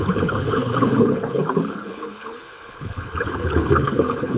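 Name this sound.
scuba bubbles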